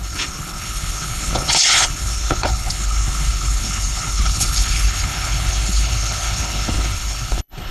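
Zucchini fritter batter frying in hot oil in a pan, a steady sizzle. There is a louder burst of sizzling about one and a half seconds in and a short click a second later, and the sound cuts out for a moment near the end.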